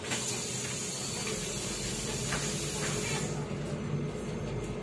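Compressed air hissing from a MAZ-203 city bus's pneumatic system for about three seconds, then cutting off sharply, over the low steady hum of the bus's engine.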